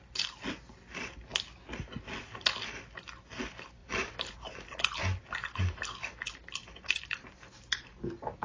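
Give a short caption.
Chewing and crunching of a mouthful of Reese's Puffs cereal in milk, in many irregular crunches.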